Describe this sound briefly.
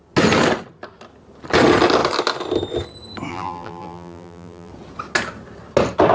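Hand tools working on metal: a socket wrench and extension clicking and knocking while bolts are undone under a jet boat's pump. Scattered taps.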